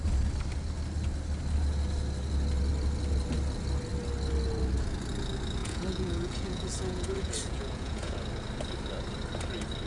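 Low, steady engine and road rumble of a coach, heard from inside the passenger cabin as it drives slowly.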